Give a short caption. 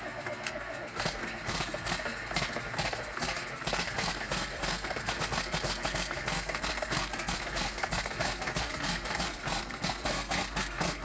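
Diesel tractor engine just after a cold start, running rough with an even pulsing beat as it settles.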